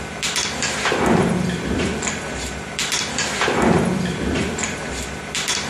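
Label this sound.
taps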